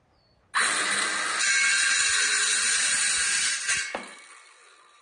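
Ryobi cordless circular saw starting up about a second in and cutting through a wooden board, with the motor's whine louder while the blade is in the wood. The trigger is released near four seconds in and the blade spins down.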